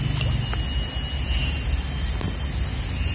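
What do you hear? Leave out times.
Outdoor insect chorus: a steady high-pitched chirring with a repeating pulsed trill in its highest tones, over a low rumble, with a few faint ticks.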